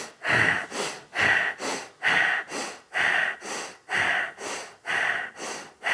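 Breath of fire: rapid, even, rhythmic breathing through the nose, about two breaths a second, with louder and softer strokes alternating, as the navel pumps each inhale and exhale.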